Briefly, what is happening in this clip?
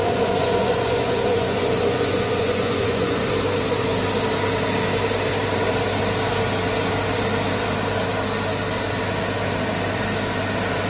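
Coffee roaster running with a steady mechanical hum and a constant whine, as its stirring arm sweeps the beans round the cooling tray.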